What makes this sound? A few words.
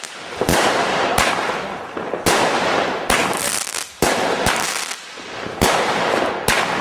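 fireworks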